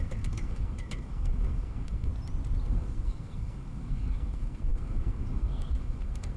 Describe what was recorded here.
Pinging flagpole ... St Bartholowmews church yard ... Newbiggin ... open lavaliers clipped to sandwich box ... background noise from blustery wind ... voices ...